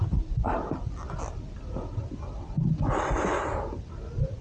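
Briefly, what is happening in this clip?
A trekker breathing on the climb.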